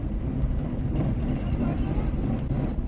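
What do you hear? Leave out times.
Wind buffeting the microphone of a bike-mounted action camera riding at speed in a bicycle race pack, a steady rumbling rush with tyre and road noise. Spectators' voices and shouts come through faintly behind it.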